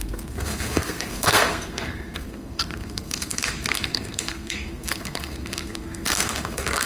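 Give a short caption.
Crinkling and tearing of plastic packaging in short bursts as small wrapped packets are handled, with a few sharp taps in between.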